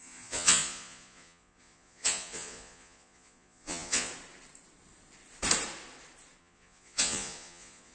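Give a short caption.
Hands slapping large plastic arcade push buttons on a reaction-game wall.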